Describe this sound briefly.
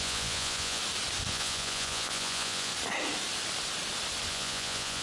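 Steady hiss of light rain falling.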